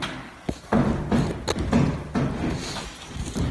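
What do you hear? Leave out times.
Thin aluminum sheet being handled and bent over a pipe on a wooden table, giving irregular knocks, thumps and sheet-metal rattles.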